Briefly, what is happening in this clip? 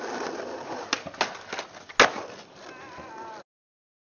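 Skateboard wheels rolling over asphalt and concrete, broken by many sharp cracks of tail pops, board slaps and landings.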